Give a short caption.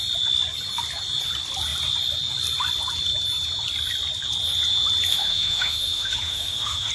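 Small forest stream trickling and gurgling over stones at night, under a steady high-pitched night chorus that keeps up one unbroken tone.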